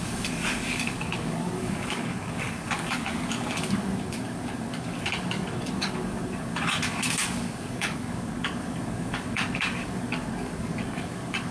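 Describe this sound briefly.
Metal bicycle spokes clicking and ticking against each other and the rim as they are threaded through the hub and rim of a front wheel being laced. The clicks are light and irregular, with a few sharper pairs, over a faint steady hum.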